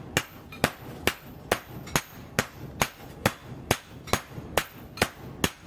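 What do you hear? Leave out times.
Hammer blows on red-hot leaf-spring steel on an anvil, forging a billhook blade.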